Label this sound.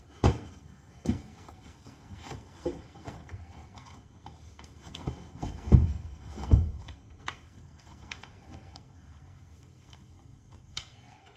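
handling noise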